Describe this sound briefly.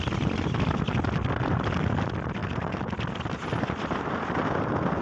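Wind rushing and buffeting over the microphone from riding in the open back of a moving truck, with the truck's road noise underneath: a loud, steady rush heaviest in the low end.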